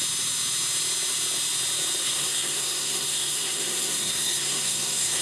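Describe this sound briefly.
Cordless drill running steadily at full speed, its bit boring a bolt hole through aluminium, a high steady whine over a hiss.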